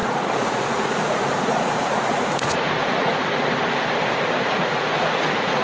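Steady rushing noise, even in level throughout, with a single sharp click about two and a half seconds in.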